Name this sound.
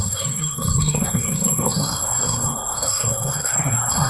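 insects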